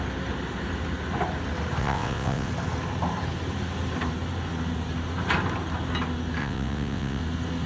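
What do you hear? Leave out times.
Diesel engine of a Caterpillar 320D hydraulic excavator running steadily under load while it loads soil into a dump truck.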